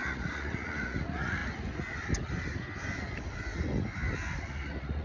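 Crows cawing again and again, over a steady low rumble.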